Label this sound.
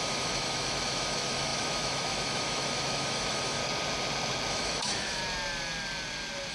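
hard drive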